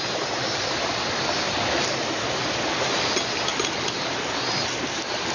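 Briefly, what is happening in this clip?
A stream running with a steady, even rush of water.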